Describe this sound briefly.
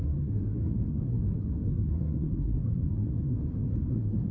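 Boeing 737-800 cabin noise during the climb just after lift-off: its CFM56-7B engines and the airflow over the fuselage make a steady low rumble with a faint constant hum, heard from inside the cabin.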